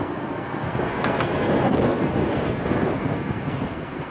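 Wind buffeting the microphone over traffic noise on a bridge, swelling to its loudest about two seconds in, with a couple of brief clicks a little after one second.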